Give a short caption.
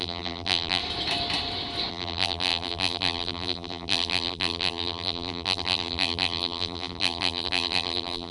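Indian Railways passenger coaches rolling past, their wheels clattering over the rail joints in a run of irregular sharp knocks over a steady rumble.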